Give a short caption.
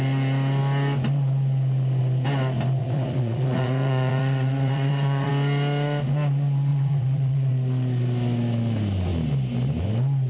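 A Chevy race car's four-cylinder engine, heard from inside the stripped cabin, running hard at high revs.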